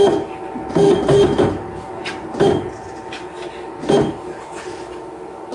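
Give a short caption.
CNC router's stepper-motor axis drives whining in short jogs.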